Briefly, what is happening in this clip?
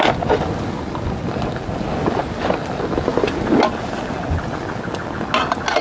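Fuel burning in a small folding pocket stove, just lit and flaring, with scattered sharp crackles and pops over a faint steady background.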